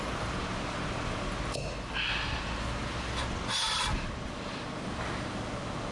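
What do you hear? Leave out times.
Air rushing in and out of a cylinder of a Mazda BT-50 2.2 diesel engine as the engine is turned over by hand with a palm over the cylinder, a manual compression check. The three short hissing puffs are each preceded by a sharp click, and the suction and push on the hand show strong diesel compression.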